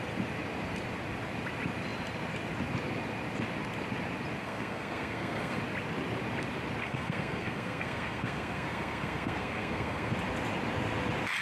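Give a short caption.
Bicycle ridden over a dirt track, its tyres rolling on the gravelly surface.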